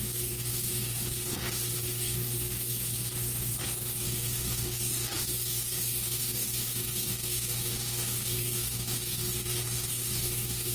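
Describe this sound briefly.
Sausage frying in a pan, sizzling steadily, over a steady low hum.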